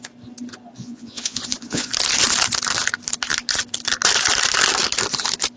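A hockey card pack's wrapper crinkling and tearing as it is pulled open by hand, in two spells of a second or two each, with a few light clicks from the cards being handled in between.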